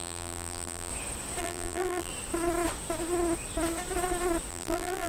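A flying insect buzzing close by in about five short bursts. The buzzing starts about one and a half seconds in and stops shortly before the end.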